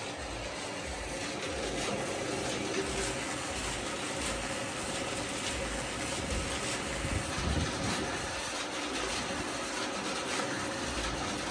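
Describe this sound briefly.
Floodwater rushing and churning as it pours through gaps in a sandbag barrier, a steady splashing roar, with a low steady hum underneath.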